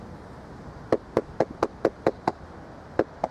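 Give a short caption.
A run of sharp knocks or smacks.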